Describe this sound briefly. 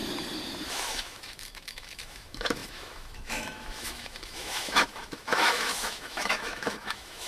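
Camp gas stove burner running with a steady hiss and a faint high whistle under sharp clicks and clinks of plastic food containers and utensils being handled.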